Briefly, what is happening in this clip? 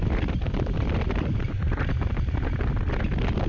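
Steady, loud wind buffeting the microphone of a moving motorcycle, with vehicle noise underneath.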